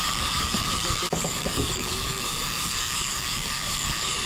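Conventional big-game fishing reel with a hooked albacore tuna on the line, giving a loud, steady ratcheting buzz without a break.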